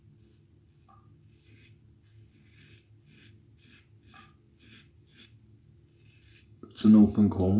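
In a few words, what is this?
safety razor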